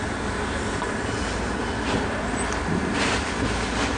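Steady low rumble and hiss of room background noise, with a few faint clicks and a slight swell about three seconds in.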